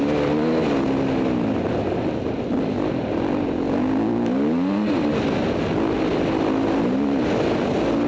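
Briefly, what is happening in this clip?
KTM EXC 250 trail bike engine, heard from an on-board camera.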